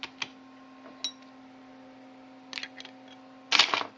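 Sharp metallic clicks as a hard-drive neodymium magnet in its steel bracket is handled, then a louder clatter just before four seconds as it is set down on a laptop keyboard. A steady low hum runs underneath.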